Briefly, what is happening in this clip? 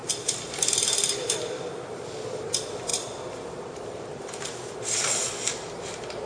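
Bicycle chain and drivetrain of a Birdy folding bike clicking and rattling as the rear swingarm and wheel are swung forward under the frame.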